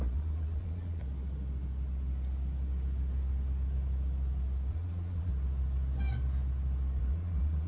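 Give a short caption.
Open-sided safari ride truck's engine running with a steady low rumble as the truck creeps slowly along.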